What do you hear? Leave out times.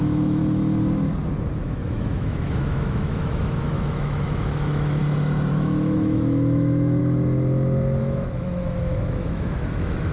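2021 Kawasaki Z650's parallel-twin engine running on the move.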